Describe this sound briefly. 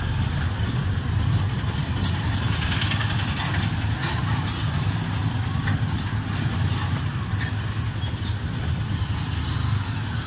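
Slow town street traffic: a steady low rumble of vehicle engines idling and running, including motorcycles, with scattered clatter and clicks.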